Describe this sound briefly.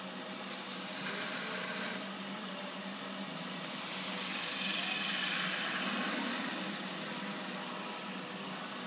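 Wood lathe running while a turning tool cuts long shavings from the outside of a spinning thin-walled wooden goblet.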